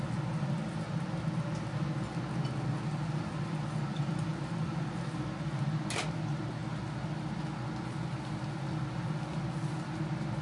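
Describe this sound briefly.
Steady drone of a kitchen ventilation fan running over a charcoal eel grill.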